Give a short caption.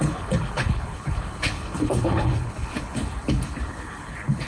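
Wooden pallet-board garden box frame knocking and bumping as it is carried and handled.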